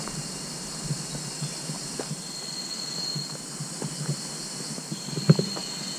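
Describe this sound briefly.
Insects droning in a steady, thin, high-pitched buzz, with a few faint ticks and short chirps over it.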